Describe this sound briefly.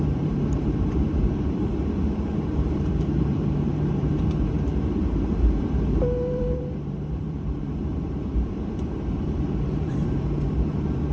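Jet airliner's engines and cabin noise heard from inside the cabin while the plane taxis: a steady rumble with a pulsing hum.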